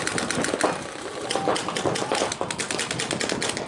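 Paintball markers firing in rapid streams of pops, about ten or more shots a second. The firing eases briefly about a second in, then picks up again.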